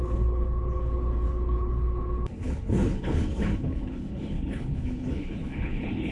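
Train noise: a low rumble with a steady whine that cuts off suddenly about two seconds in, followed by irregular rattling and rail noise.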